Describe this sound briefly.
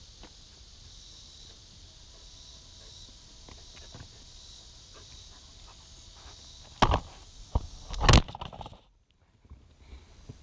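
Steady high-pitched insect buzz in summer heat.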